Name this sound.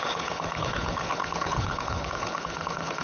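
knife sharpener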